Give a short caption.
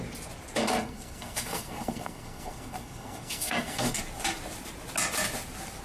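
Scattered sharp knocks and clatters, about ten.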